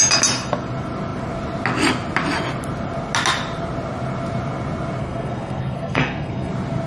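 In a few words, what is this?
spoon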